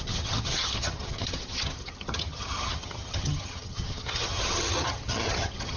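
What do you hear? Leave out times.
Close handling noise: irregular rubbing, scraping and crackling with scattered small clicks and knocks as a vintage Wahl barber clipper is worked on by gloved hands over kraft paper, over a steady low hum.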